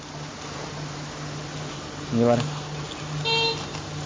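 A short, high horn toot about three and a half seconds in, over a steady low hum.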